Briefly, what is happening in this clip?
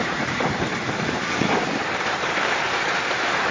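A small motorcycle being ridden, its engine running under a steady rush of wind and road noise on the phone's microphone.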